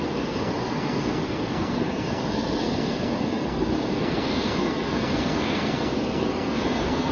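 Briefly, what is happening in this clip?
Saab JAS 39 Gripen fighter jets taxiing, their Volvo RM12 turbofan engines running at taxi power with a steady rushing noise and a high whine.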